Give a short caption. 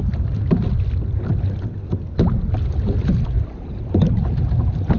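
Wind buffeting the microphone on a kayak at sea: a steady, uneven low rumble, with scattered knocks from the angler handling gear on the hull.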